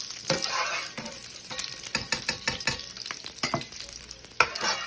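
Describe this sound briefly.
Diced bacon sizzling in a nonstick skillet while a metal slotted spoon stirs and scrapes across the pan.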